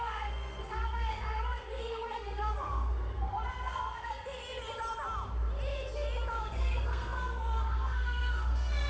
Taipei, Taiwan - Election party
Election party, The speech of the opposition, Rode NT4+Zoom H4n